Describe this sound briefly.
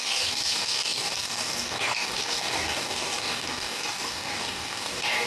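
Bhatura dough deep-frying in hot sunflower oil in a kadai.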